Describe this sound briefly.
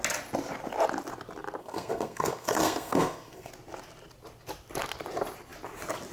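Cardboard shipping box and its packaging being handled and torn open: scraping, tearing and crinkling.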